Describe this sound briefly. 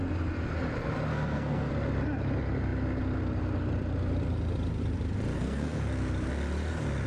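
ATV engine running while being ridden, its pitch rising and falling several times with the throttle.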